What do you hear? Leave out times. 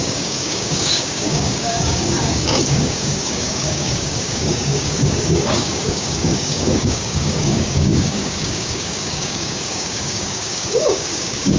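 Heavy downpour: a steady hiss of rain falling on pavement and roofs, with irregular low rumbling under it and a few sharp ticks.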